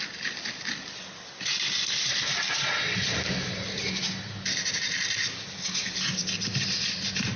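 Toothbrush bristles scrubbing old thermal paste from around a graphics card's GPU die in quick scratchy strokes, in two spells: about one and a half to two and a half seconds in, and again around four and a half seconds in. A low steady hum comes in about two and a half seconds in.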